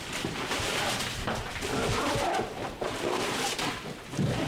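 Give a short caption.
Footsteps crunching over debris and wooden boards, with rustling of clothing and leafy plants brushing past, as a person walks through a derelict barn.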